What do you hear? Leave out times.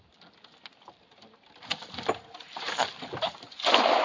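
Cast net being thrown: a run of sharp clicks and rustles as the net is swung out.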